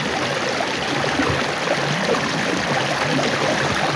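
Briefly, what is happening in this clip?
Steady rush of fast-flowing stream water with whitewash.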